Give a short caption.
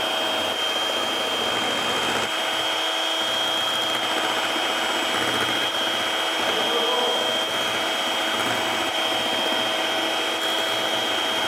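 Electric hand mixer running steadily with a high motor whine, its beaters whipping cream and sugar in a glass bowl.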